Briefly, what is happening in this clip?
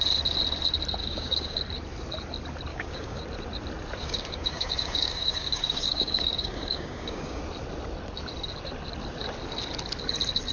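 Fishing reel being worked against a hooked fish: a pulsing high-pitched clicking and whirring that swells in several spells as the fish pulls out drag.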